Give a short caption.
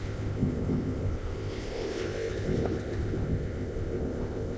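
Small waves lapping and washing up over sand and pebbles, swelling now and then as a wave runs in, with wind rumbling on the microphone.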